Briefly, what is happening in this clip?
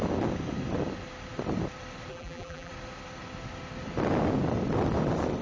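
Crane's engine running steadily, its tones drifting slightly in pitch.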